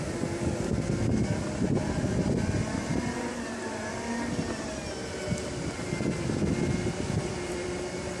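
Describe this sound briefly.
Segway personal transporters running along a brick path, their electric drives giving a faint whine that shifts slightly in pitch with speed, under irregular gusts of wind rumbling on the microphone.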